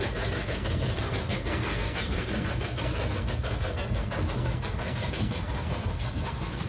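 Narrow-gauge steam locomotive working ahead of the train, its exhaust chuffing in a quick, steady beat that grows fainter in the second half, over the rumble of the coaches rolling on the rails.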